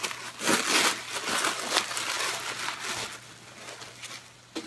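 Packaging crinkling and rustling in irregular bursts as clothing is unwrapped from a shipping box. It fades toward the end, with one short click near the end.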